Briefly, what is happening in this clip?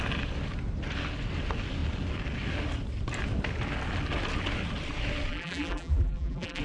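Wind buffeting the action-camera microphone, with the rumble of a hardtail mountain bike's tyres on a dirt trail, as the bike descends at speed. It is a loud, steady rush with no let-up.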